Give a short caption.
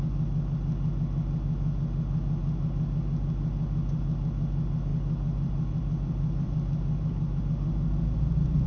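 Supercharged Ford Lightning V8 idling steadily, heard from inside the cab.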